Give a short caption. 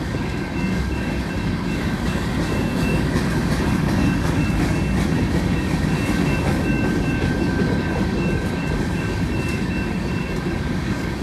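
CN freight train of tank cars and covered hoppers rolling past, its wheels making a steady rumble on the rails, with faint steady high tones above it.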